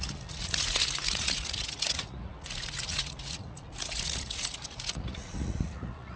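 Aluminium foil crinkling as it is pulled open from around a plate of food, in irregular bursts for about five seconds before dying down. A steady low rumble runs underneath.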